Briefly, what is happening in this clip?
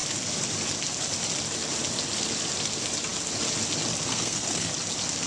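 Hail and rain falling steadily on a concrete patio and the surface of a swimming pool: a dense, even hiss of countless small hits that never lets up.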